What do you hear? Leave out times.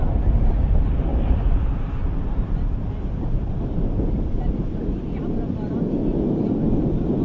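Outdoor live-camera ambience.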